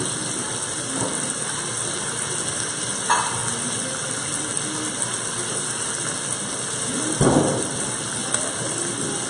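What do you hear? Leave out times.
Melted buttery spread and ghee sizzling faintly in the hot Instant Pot's inner pot, a steady soft hiss.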